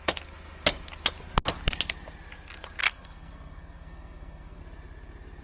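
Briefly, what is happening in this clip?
A big off-road truck tire slowly crushing a series of plastic drink bottles, slime tubs and an aerosol can, with the truck's engine running steadily underneath. The crushes come in several spells of sharp cracks and pops.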